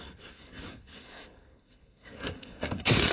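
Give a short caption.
A hand tool worked in quick repeated strokes during the shock absorber job. Faint rapid clicking comes first.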